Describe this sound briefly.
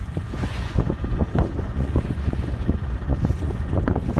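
Strong wind buffeting the microphone in constant, irregular gusts: a loud, uneven low rumble.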